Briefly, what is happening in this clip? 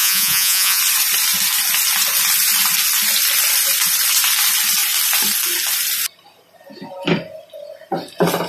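Sliced onions sizzling in oil in a non-stick frying pan, a steady hiss.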